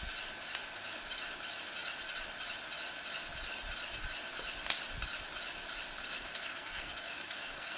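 Heat gun blowing steadily into a metal pot while a spoon stirs coffee beans, the beans rattling and scraping against the pot with dull low knocks. A few sharp clicks stand out, the loudest about five seconds in, while the beans are still in first crack.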